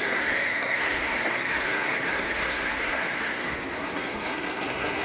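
Metal lathe running while a twist drill in the tailstock bores into a spinning 1018 steel workpiece: a steady machining hiss and hum, with the cutting noise strongest for the first few seconds and easing near the end.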